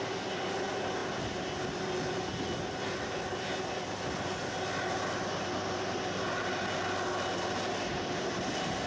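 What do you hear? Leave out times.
Twin turbofan engines of an Airbus A330 running at low taxi power as the airliner rolls toward its stand: a loud, steady jet whine and roar.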